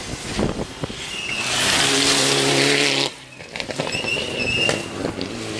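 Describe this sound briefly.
Rally car engine revving hard as the car approaches and passes close by on a gravel stage.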